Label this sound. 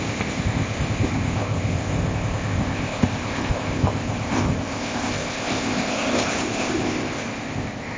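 ocean waves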